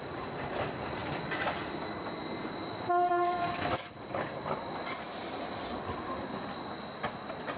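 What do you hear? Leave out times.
Bombardier Flexity low-floor tram rolling past on a curve, with a steady high whine over the running noise and a few rail clicks.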